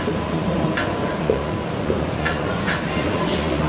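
Marker pen writing on a whiteboard: faint, irregular light ticks and scratches as the tip strikes and moves across the board.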